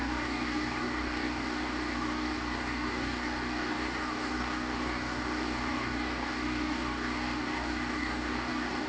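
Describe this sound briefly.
Drum chicken plucker running with a portable generator beside it.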